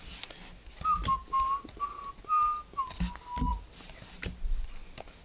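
A person whistling a short phrase of about five notes around one pitch, the last note held longest and dipping slightly at the end. Soft clicks and taps of trading cards being handled sound around it.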